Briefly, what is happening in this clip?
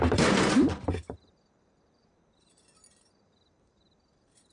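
A woman gulping a drink from a steel tumbler.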